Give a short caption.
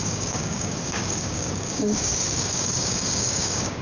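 Fidget spinner spinning on its bearing.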